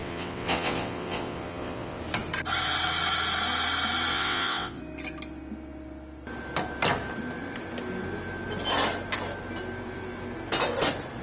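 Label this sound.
coffee grinder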